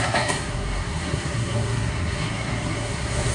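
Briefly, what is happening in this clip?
A metal ladle and dishes clinking.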